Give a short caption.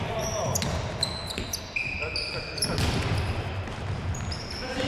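Indoor futsal play in a sports hall: the ball being kicked and bouncing on the hard floor, with players calling out to each other, all echoing in the large hall.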